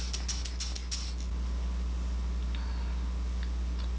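Hair-thickening fiber spray ('strand maximizer') puffing in quick short bursts, about five a second, stopping a little over a second in. A steady low hum runs underneath.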